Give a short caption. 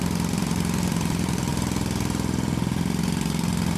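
Jackhammer running continuously, heard close up: a rapid, steady hammering with a strong low hum.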